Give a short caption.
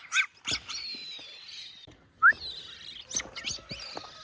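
Young mynas (八哥) begging to be fed: a continuous high chatter of calls with several sharp, rising chirps over it.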